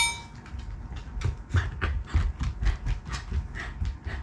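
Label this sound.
dog footsteps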